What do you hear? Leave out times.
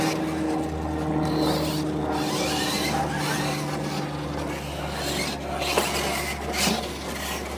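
Electric Losi LMT radio-controlled monster trucks racing on a dirt track: the motors whine, rising and falling with the throttle, with tyres scrabbling on dirt and frequent knocks from landings and bumps.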